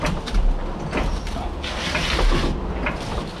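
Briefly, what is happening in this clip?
Corded INGCO electric impact wrench on a car's wheel nuts, hammering in several runs with a fast mechanical rattle.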